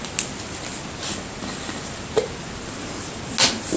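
A few faint clicks as the cap of a small glass hot-sauce bottle is worked off, then one sharp click near the end, the loudest sound.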